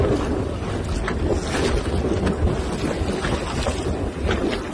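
Wind buffeting the microphone over the splash and wash of choppy sea water around a boat.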